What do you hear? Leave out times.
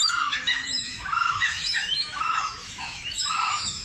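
Many birds chirping and calling together, a dense overlapping chorus.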